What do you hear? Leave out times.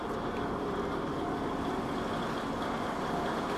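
KiHa 20 diesel railcar's DMH17 diesel engine idling steadily, a constant engine hum with a thin high tone above it.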